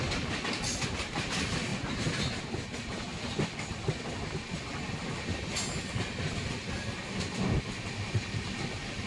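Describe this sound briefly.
Express passenger train running at speed, its wheels clattering over rail joints in a steady rhythm under loud rushing noise.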